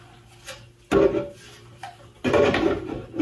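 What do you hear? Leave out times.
Hard plastic parts of a food processor being handled, with the machine stopped.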